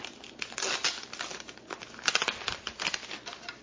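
Clear plastic protective wrap being peeled off an Amazon Echo's cylinder, crinkling with a quick, irregular run of crackles.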